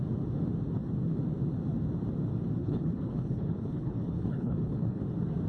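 Steady low-pitched cabin noise of an airliner in flight: engine and airflow noise heard from inside the passenger cabin.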